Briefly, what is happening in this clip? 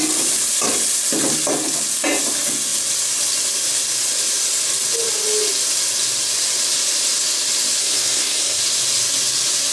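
Diced tomatoes and onion frying in oil in an aluminium pot, a steady sizzle.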